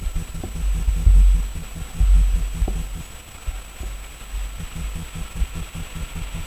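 Freight train with an electric locomotive approaching from a distance: a low rumble with a quick, even throb, swelling twice in the first half.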